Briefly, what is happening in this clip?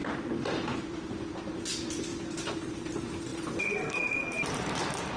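Hurried footsteps and knocks on a hard hallway floor and a door being pushed open, over a steady low hum.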